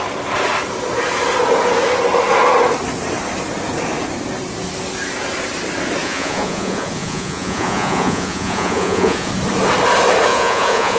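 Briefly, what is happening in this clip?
Pressure washer spraying water onto a motorcycle: a loud, steady hiss of spray over a constant low hum, its sound changing in places as the jet hits different parts of the bike.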